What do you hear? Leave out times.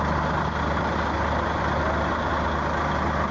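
DAF 95XF.430 tractor unit's straight-six diesel idling steadily.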